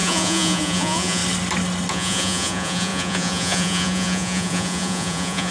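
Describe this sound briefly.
Taro leaves and onions in coconut milk sizzling and simmering in a nonstick pan while a spatula stirs them.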